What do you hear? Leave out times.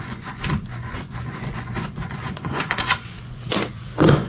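Hands working at the sheet-metal access panel of a 2004 ICP air handler: scraping and rustling, with scattered clicks and knocks.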